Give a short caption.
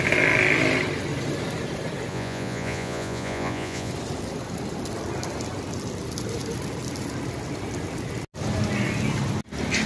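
Steady hiss of a hot egg-ring griddle sizzling, mixed with street traffic.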